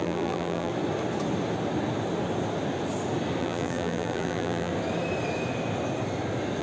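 Steady background roar at an even level, with no distinct knocks or events; a brief faint whistle about four and a half seconds in.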